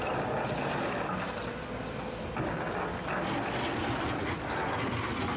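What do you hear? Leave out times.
Hitachi Zaxis 135US excavator's diesel engine running under load while its steel bucket digs into blasted rock, with rocks scraping, clattering and crunching against the bucket and the pile throughout.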